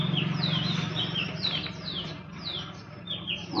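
Small birds chirping over and over, short high notes that slide downward, about three a second, over a low steady hum that fades away about halfway through.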